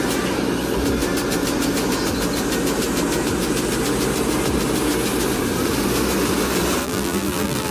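Sunward mini excavator's diesel engine running steadily, with a fast even clatter.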